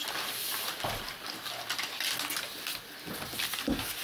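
Handling noise at a table: scattered light knocks and rustles of paper and a book, with one sharp thump near the end.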